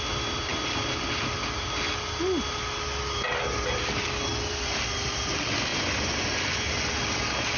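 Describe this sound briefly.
A DeWalt cordless drill spins a flexible rotary brush rod through a clogged dryer vent duct, running steadily with a motor whine and the rod scraping and rattling inside the duct.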